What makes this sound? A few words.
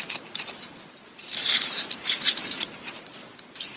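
crochet hook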